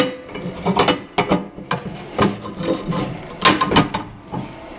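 Steel mounting brackets of a John Deere 42-inch blade being worked by hand against the tractor's front frame while an aligning pin is fitted: an irregular run of metallic clicks, clunks and scraping, the loudest knock about three and a half seconds in, quieter near the end.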